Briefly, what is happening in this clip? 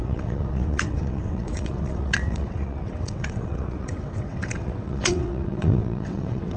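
Small clicks and taps of metal from brake pads being pushed and worked loose inside a Honda Rebel 1100's four-piston front brake caliper by hand.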